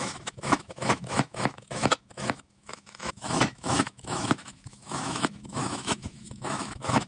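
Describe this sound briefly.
Chinese cleaver slicing through food on a plastic cutting board: a rapid run of sharp cutting strokes and knocks on the board, broken by a few short pauses.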